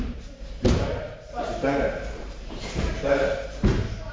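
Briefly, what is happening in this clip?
Bodies and hands slapping down onto padded martial-arts mats during breakfall practice: about ten sharp thuds at irregular intervals, echoing in a large hall, with voices talking between them.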